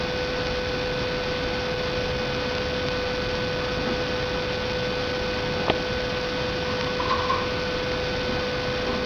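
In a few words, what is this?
whine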